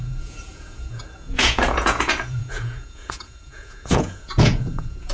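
Several dull thumps and knocks: a short cluster of them about one and a half seconds in, then two single sharp knocks a second and a half from the end.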